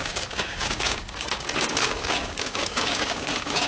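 Charcoal briquettes pouring from a paper bag into a kettle grill, a continuous rapid patter of small knocks as they tumble onto the grate and into the bowl.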